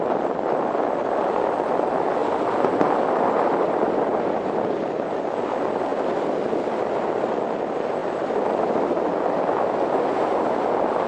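Steady rushing noise of a Suzuki Raider 150 motorcycle under way: wind over the microphone mixed with engine and road noise, even and unbroken throughout.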